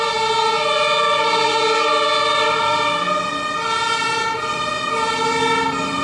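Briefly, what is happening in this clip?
German fire engines' two-tone sirens (Martinshorn) sounding on an emergency run, stepping back and forth between a low and a high note, with traffic noise beneath.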